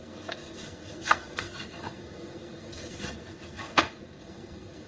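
Knife cutting through a banana blossom on a chopping board: a few sharp knocks, the loudest about a second in and again about four seconds in, over a faint steady hum.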